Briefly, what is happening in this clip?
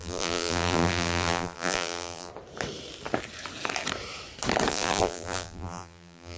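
Glossy plastic packaging bag of goalkeeper gloves crinkling as it is handled and turned over: a run of sharp crackles with a few longer rustles.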